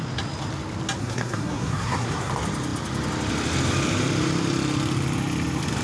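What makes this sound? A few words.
motorcycle engine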